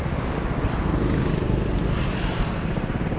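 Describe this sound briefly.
Honda scooter riding on a road: engine running under steady road and traffic noise.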